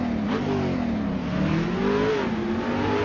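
Car engine revving, its pitch rising and falling several times as the throttle is worked, climbing highest about two seconds in and dropping back near the end.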